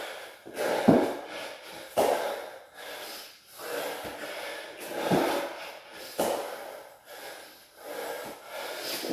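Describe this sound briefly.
A man breathing hard through the nose and mouth from the exertion of burpees and squats.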